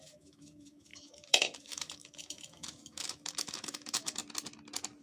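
A spice packet rustling and crinkling as powder is tapped out of it over a steel bowl: one sharp click about a second in, then a quick run of crisp rustles and taps that stops about four and a half seconds in. A faint steady hum lies underneath.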